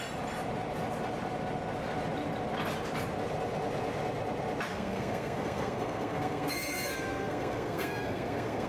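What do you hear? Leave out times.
An EMD GP9 diesel locomotive running as it moves a cut of freight cars.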